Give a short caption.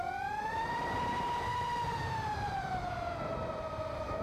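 Four-inch FPV quadcopter's brushless motors (RCX H1306 3200KV on Gemfan 4045 props) whining, heard through the onboard camera.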